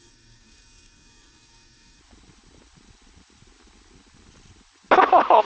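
Steady, low, muffled drone of a Cessna 172S's four-cylinder engine at climb power just after takeoff. A man's voice breaks in about four and a half seconds in.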